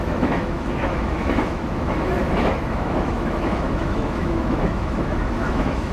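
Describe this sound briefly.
A JR 115 series electric train heard from inside the carriage, running at speed with a steady rumble of wheels on rail. The wheels clack over rail joints now and then.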